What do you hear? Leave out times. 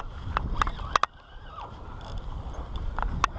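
Spinning reel's drag screaming as a hooked shark pulls line off, the whine wavering up and down in pitch in several runs. Scattered sharp clicks and knocks from handling the rod and reel over a steady low rumble.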